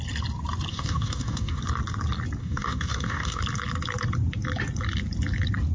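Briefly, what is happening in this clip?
Water poured from a black metal pot into a stainless steel mug, a steady splashing trickle.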